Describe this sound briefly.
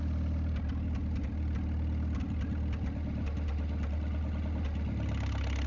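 McCormick-Deering Super M tractor's four-cylinder gasoline engine running steadily at close range.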